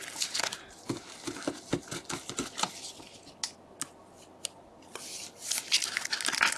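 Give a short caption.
Foil trading-card pack wrappers crinkling and tearing as gloved hands handle and open packs, in irregular bursts with scattered sharp clicks and taps.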